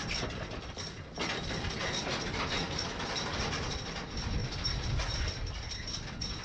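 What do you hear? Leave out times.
Empty hay wagon with a steel-framed rack and wooden floor rattling and clattering steadily as a draft-horse team pulls it over a rough farm track and field.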